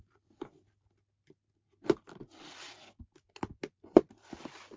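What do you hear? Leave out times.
A cardboard figure box handled and opened.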